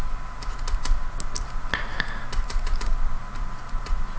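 Stylus tapping and scratching on a tablet as a word is handwritten: a stream of irregular light clicks, over a faint steady hum.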